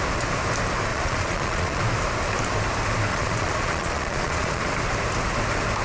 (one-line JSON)
{"title": "Rain sound", "date": "2010-06-16 04:54:00", "description": "愛知 豊田 rain", "latitude": "35.14", "longitude": "137.14", "altitude": "89", "timezone": "Asia/Tokyo"}